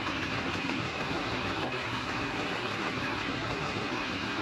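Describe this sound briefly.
Alvis Stalwart Mk2's turbo diesel engine running steadily while its Hiab hydraulic crane is worked, the boom lifting and slewing. A steady high whine sits over the engine, and the low engine note shifts a few times.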